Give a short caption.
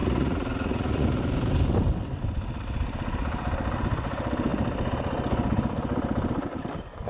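Single-cylinder four-stroke engine of a 2018 KTM 500 EXC-F dirt bike running while riding.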